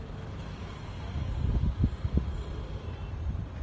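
Low rumble of road travel through city street traffic, with a few short low thumps about two seconds in.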